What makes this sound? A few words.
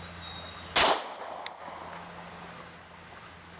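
pistol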